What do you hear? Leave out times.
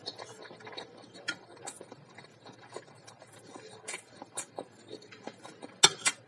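Close-up eating sounds: a person chewing and swallowing a boiled egg, with scattered sharp clicks of a metal spoon against the bowl.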